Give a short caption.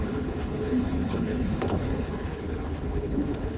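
Steady mechanical hum and hiss.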